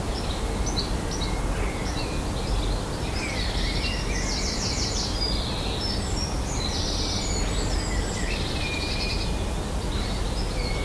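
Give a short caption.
Dawn chorus: several birds singing and calling at once.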